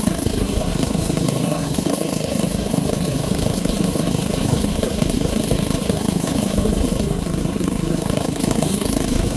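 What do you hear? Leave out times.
A small engine running steadily with an even drone that does not change speed.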